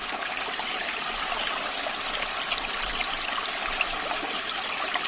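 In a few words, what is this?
running water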